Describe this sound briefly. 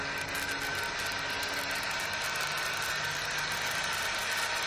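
All-steel RC model crawler tractor driving under load: its drive motor and gearbox give a steady whine over a low hum, with a fast patter of clicks from the steel tracks.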